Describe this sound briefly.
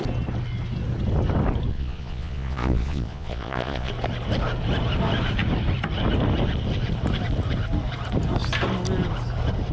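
Scattered knocks, slaps and rustles of freshly caught mackerel and a foam cooler lid being handled on a boat deck, over a low steady hum.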